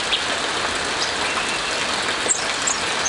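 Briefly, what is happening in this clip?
Orange-headed thrush singing in repeated clusters of quick, sweeping whistled notes over a steady hiss of rain.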